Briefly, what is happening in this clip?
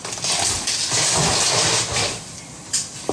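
Kitchen handling noises: rustling.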